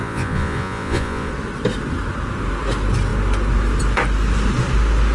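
Light handling sounds of gingerbread pieces being cut and moved on a silicone baking mat: a few faint clicks and one sharp tap about three and a half seconds in, over a steady low rumble.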